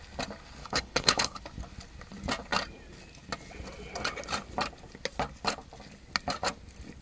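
Irregular crackles, pops and sharp clicks from the goulash cauldron over a wood fire, as crushed garlic goes into the hot pot.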